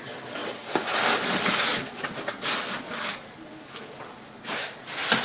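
Foam packing blocks and cardboard rustling and scraping as the amplifier is pulled up out of its shipping box, in two spells, with a couple of light knocks.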